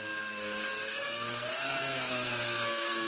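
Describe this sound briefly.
Pneumatic dual-action (DA) sander running against a car's welded steel quarter-panel seam, sanding it down to prepare the repair for body filler.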